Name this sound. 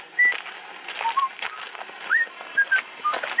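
whistling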